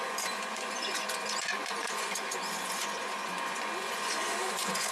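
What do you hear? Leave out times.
Saucepan of water boiling hard with clams blanching in it, while a metal spoon and slotted skimmer stir and scoop, clinking against the pot rim and the shells in sharp irregular taps. A steady hum runs underneath.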